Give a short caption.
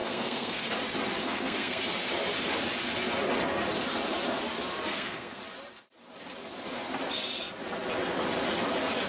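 Steady steam hiss and running noise in the cab of Reader Railroad No. 2, a 2-6-0 steam locomotive under way.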